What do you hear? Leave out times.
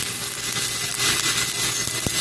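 Continuous crackling of a stick-welding arc as the electrode burns on steel, one unbroken bead with no pause.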